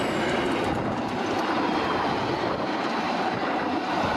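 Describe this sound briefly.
Narrow-gauge diesel train passing close on a curved track, with its engine running and wheels rolling over the rails.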